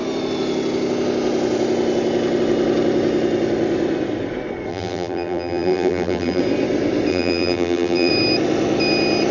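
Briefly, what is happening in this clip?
Beier USM-RC-2 sound module in an RC Scania 8x8 dump truck playing a simulated diesel truck engine. It revs up and settles back several times as the truck is driven.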